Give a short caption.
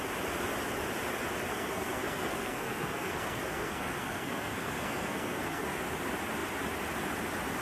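Mountain stream rushing over rocks and small cascades: a steady, even rush of water.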